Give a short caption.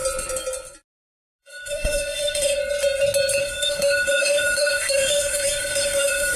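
Metal cowbell on a horse's collar clanking over and over as the horse feeds on cane.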